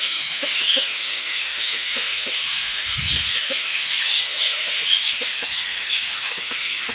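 A flock of common starlings chattering and chirping without a break in the trees, with a brief low thump about three seconds in.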